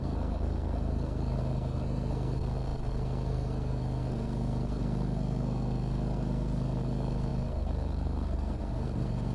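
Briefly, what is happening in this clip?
Harley-Davidson Pan America's Revolution Max 1250 V-twin running steadily, its pitch shifting several times as the throttle changes.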